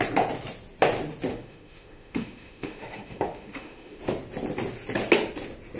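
Small cardboard box knocking and scraping on a stone-tiled floor as a husky puppy pushes it with its nose: irregular knocks about once a second, the sharpest one near the end.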